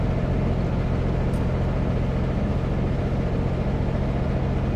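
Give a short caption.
Kenworth W900L semi truck's diesel engine running steadily at highway speed, with hiss from the tyres on a wet road.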